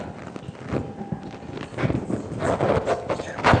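Clip-on lapel microphone being handled at the collar of a blouse: irregular rustling and knocks as fingers and fabric rub against the mic, with the loudest knock near the end.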